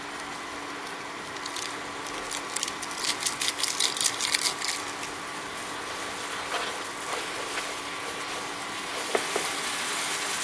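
A quick crackly rustle from about one and a half to four and a half seconds in, then a wooden spatula stirring instant noodles and seasoning in a shallow pan, with soft scrapes and a sharper tap near the end, over a faint steady hum.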